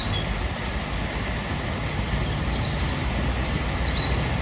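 SUV wading slowly through deep floodwater: a steady wash of water with a low engine rumble that grows a little louder near the end as it approaches. A few short bird chirps sound over it.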